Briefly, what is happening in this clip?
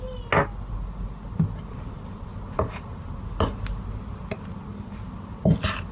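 A metal spoon clinking against the side of a bowl while stirring pancake batter ingredients: short sharp knocks at irregular intervals, about eight in all.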